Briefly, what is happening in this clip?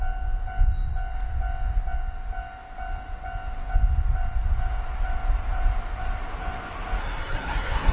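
Railway level-crossing warning bell ringing in a quick, even pulse over a low rumble.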